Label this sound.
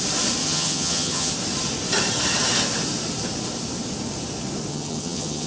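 frying pan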